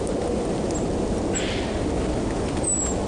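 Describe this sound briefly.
Steady low outdoor rumble with a faint hum, under a few thin, high chirps from small birds.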